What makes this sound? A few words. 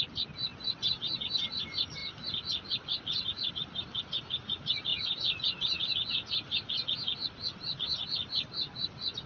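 chirping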